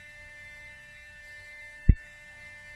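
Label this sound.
microphone hum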